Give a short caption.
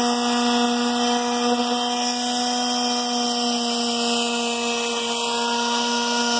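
DeWalt quarter-sheet palm sander running with 150-grit paper on white-painted cedar planks, smoothing out the scratches left by a 40-grit pass.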